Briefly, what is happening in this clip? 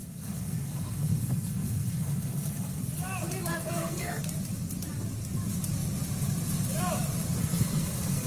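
Steady rushing noise of torrential rain and floodwater, picked up by a phone, with a few excited shouts from bystanders over it.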